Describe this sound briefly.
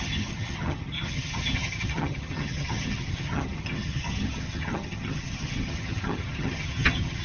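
Two-lane K-cup filling and sealing machine running.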